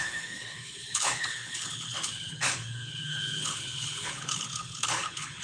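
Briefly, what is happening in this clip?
Strips cut from a green plastic soft-drink bottle crackling and clicking as fingers bend and fold them, in irregular sharp clicks. A faint wavering high tone runs underneath.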